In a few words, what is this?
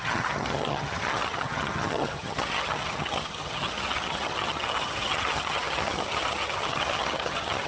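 skiing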